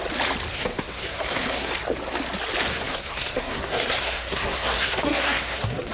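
Two people wading through a shin-deep river, their legs splashing and sloshing through the water in a steady, uneven run of strides.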